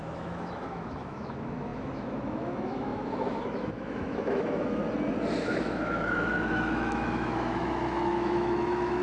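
Propane forklift engine running as the forklift drives past on the street, getting louder and rising steadily in pitch as it speeds up; a car passes at the start.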